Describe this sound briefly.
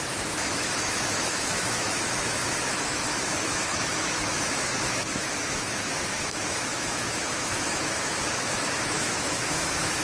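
Steady rush of a waterfall pouring over tiered rock ledges.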